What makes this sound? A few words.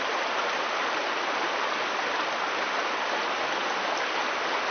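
river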